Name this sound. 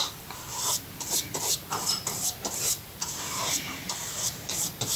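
paintbrush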